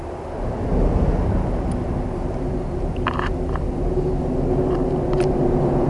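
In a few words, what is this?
trolling motor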